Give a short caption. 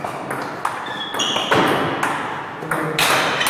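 Celluloid-type table tennis ball being struck back and forth in a rally, a quick run of sharp ball-on-bat and ball-on-table clicks, each with a short high ping.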